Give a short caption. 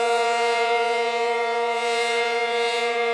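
ACA Cyclone 125 electromechanical tornado siren sounding a steady alert tone at full pitch, held level with slight slow swells in loudness, during its monthly test.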